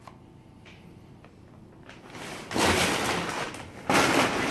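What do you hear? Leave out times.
Plastic sheeting rustling and crinkling, with crunching steps on a gritty floor, in irregular bursts and a few sharp single clicks.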